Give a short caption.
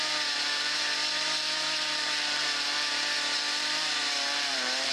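Gas chainsaw cutting into a wood carving, held at high revs for long stretches.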